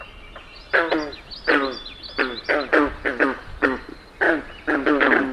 Green Frogs, Ellen Brown Lake Road
Green Frogs and various bird species call and sing before a summer sunrise. Ellen Brown Lake Road, Pictou County Nova Scotia.
World Listening Day